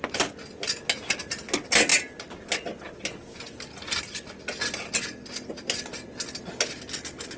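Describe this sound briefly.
Irregular metallic clicks and clanks of tools and mounting hardware being handled, with a faint steady hum underneath.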